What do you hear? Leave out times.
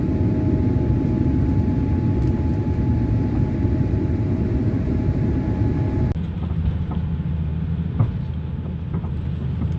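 Inside an airliner cabin.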